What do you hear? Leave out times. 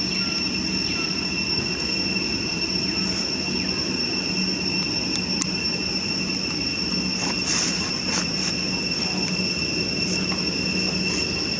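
Steady, unbroken high-pitched insect drone, one held tone with a fainter overtone above it.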